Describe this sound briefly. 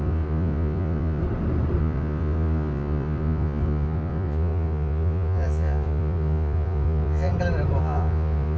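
Steady road and engine rumble of a car cruising at highway speed, heard inside the cabin.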